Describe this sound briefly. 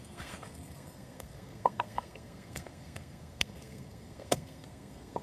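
Wooden pestle pounding garlic cloves in a wooden mortar.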